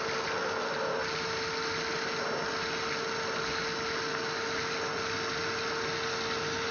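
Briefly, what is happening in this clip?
Kärcher WD1 wet-and-dry vacuum cleaner running steadily with a constant whine and rushing air, its hose nozzle sucking up a pile of gravel and soil.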